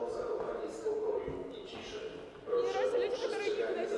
sudden alarm and building evacuation at Wroclaw bus terminal, back to normal after a few minutes, without notice
(Sony PCM D50)